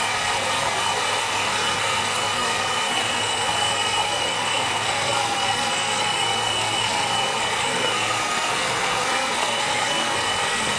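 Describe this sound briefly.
Electric heat gun blowing hot air steadily onto PVC pipe to soften it: an even rush of air with a steady high fan whine and a low hum.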